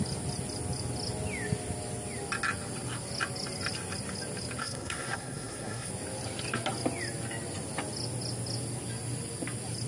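Insects chirping steadily in the background, with a few sharp metallic clicks and knocks from a portable gas camping stove being handled and set up, the loudest about a third of the way in and again about two-thirds in.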